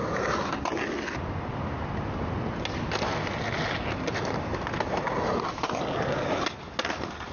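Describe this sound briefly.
Skateboard wheels rolling over concrete and rough asphalt, with sharp clacks of the board striking the ground scattered throughout as tricks are popped and landed.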